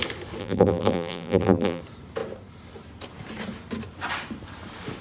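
Hands handling small engine parts and tools: a few light clicks and knocks in the first two seconds, then only faint scattered ticks.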